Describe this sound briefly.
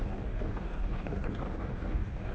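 Wind rumbling over an action camera's microphone as a mountain bike rolls fast down a loose gravel track, with the tyres crunching over stones and small clicks and rattles from the bike.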